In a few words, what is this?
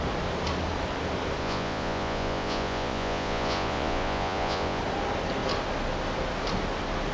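clock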